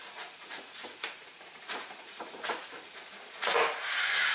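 Cardboard rocket body tube sliding over the motor mount's centering rings: a dry rub, with a few light knocks, then a louder scraping slide about three and a half seconds in lasting about a second.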